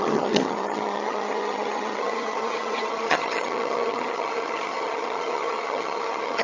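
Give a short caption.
Steady mechanical hum of a commercial kitchen's extraction, with a few light clinks of a metal spoon against a steel pot.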